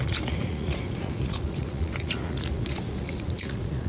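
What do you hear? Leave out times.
A person chewing and biting into naan dipped in curry, eaten by hand, with scattered sharp mouth clicks and smacks.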